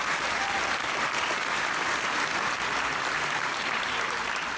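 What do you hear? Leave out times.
Audience applauding.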